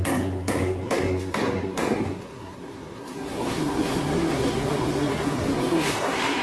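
Hammer striking a chisel into concrete, a steady run of sharp blows about two and a half a second that stops about two seconds in. A steady rough noise follows, with a couple more strikes near the end.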